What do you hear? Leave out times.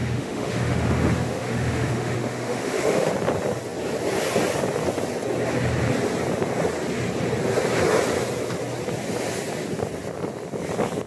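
Wind buffeting the microphone over the rush of the sea along a Bayliner 4788 motoryacht's hull as it runs through lumpy swells. The noise swells and eases in irregular surges.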